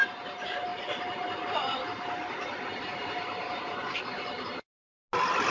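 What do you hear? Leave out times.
A bus running and pulling away, with a steady whine over street noise and voices; after a brief cut, a louder, even rush of noise.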